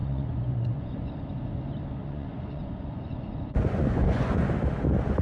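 A car running with a steady low hum. About three and a half seconds in this gives way abruptly to loud wind buffeting the microphone, with irregular low thumps.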